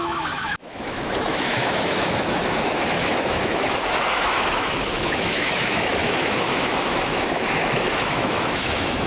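Storm waves on the Black Sea crashing against concrete shore slabs and rushing back, a steady loud surf with wind on the microphone. At the very start a voice gives a falling exclamation as a wave bursts into spray, and the sound cuts out for an instant just over half a second in.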